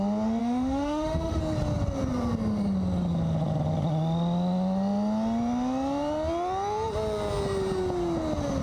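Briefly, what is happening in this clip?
2009 Yamaha R6's inline-four engine heard from the rider's seat, its pitch rising and falling several times as the bike accelerates and slows.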